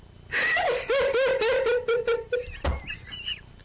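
A woman laughing hard: a long run of laughs starting about half a second in, a single thump partway through, then a louder burst of laughter near the end.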